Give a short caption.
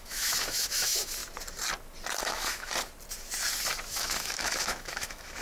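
Paper rustling and crinkling as sheets of printed paper and a paper envelope are handled, unfolded and folded flat.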